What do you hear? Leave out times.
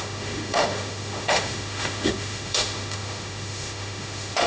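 Wooden chess pieces being set down on a wooden board and a chess clock being pressed during a quick exchange of moves: six sharp knocks at uneven spacing.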